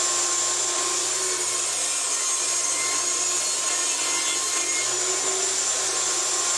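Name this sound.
table saw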